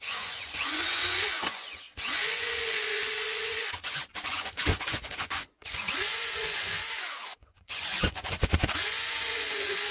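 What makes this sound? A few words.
drill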